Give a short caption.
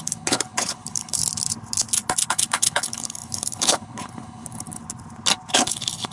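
Toy guns clattering and knocking together as they are rummaged through and pulled out of a cardboard box, in repeated clusters of rattles, clicks and scrapes.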